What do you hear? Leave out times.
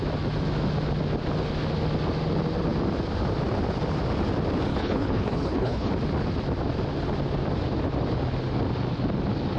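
Motorcycle engine running under heavy wind rush on the microphone, its note rising and falling with throttle and gear changes through the bends.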